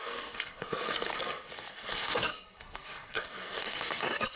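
Irregular soft clicks, taps and scratchy rustles, the handling noise of a hand and camcorder moving close to the microphone.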